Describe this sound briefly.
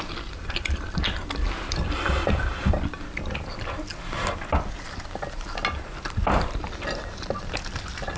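Close-up eating sounds of people eating with their hands: chewing with scattered sharp clicks and small knocks.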